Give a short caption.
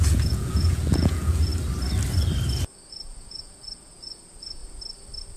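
Insect chirping in an even rhythm.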